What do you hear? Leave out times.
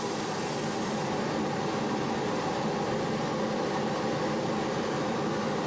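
A 130 W laser cutting machine running while cutting carpet.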